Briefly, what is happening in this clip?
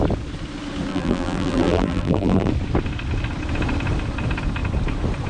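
Strong wind buffeting the microphone on an open inflatable boat, with choppy water lapping at the hull and a steady low hum underneath.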